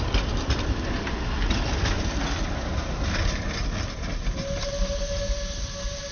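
La Trochita narrow-gauge steam train's wooden carriages rolling past, wheels clicking over the rail joints over a low rumble. About four and a half seconds in, the locomotive's steam whistle starts and holds one steady note.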